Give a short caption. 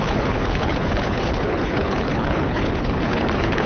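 Hero Honda CBZ 150cc motorcycle riding at steady speed, heard mostly as loud, steady wind rushing over the helmet-mounted microphone.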